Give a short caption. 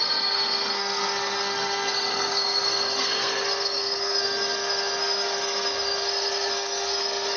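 Electric spindle of a CNC milling machine running at high speed, with a steady high whine, as its cutter mills a water-cooled stone slab.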